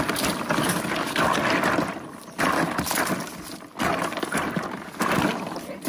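Live catfish thrashing in a plastic cooler, wet slaps and knocks against the plastic in a burst about every second or so. The fish are lively.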